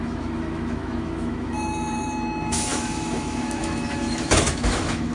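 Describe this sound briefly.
Diesel engine of a DR Class 172 railbus ('Ferkeltaxe') idling with a steady drone, heard inside at the passenger door.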